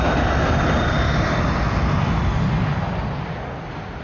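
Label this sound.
jet engine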